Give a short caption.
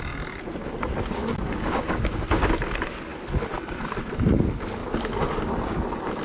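Trek Powerfly FS electric mountain bike ridden down a dirt trail: steady tyre and riding noise with the pedal-assist motor humming, and the bike rattling and knocking over bumps now and then.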